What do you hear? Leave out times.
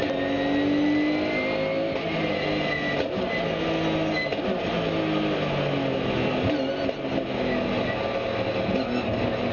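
Porsche 997 GT3 Cup's flat-six race engine heard from inside the cockpit under racing load, its pitch climbing through the gears and falling away under braking.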